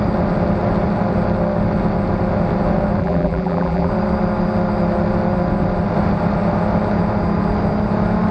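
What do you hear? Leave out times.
Phantom quadcopter's motors and propellers whirring steadily, heard from its onboard camera as it flies low, the pitch drifting slightly with throttle.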